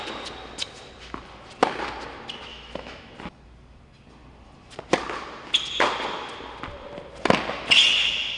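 Tennis rally on an indoor hard court: sharp, echoing pops of rackets striking the ball and the ball bouncing, several times, with high squeaks of tennis shoes on the court, loudest near the end.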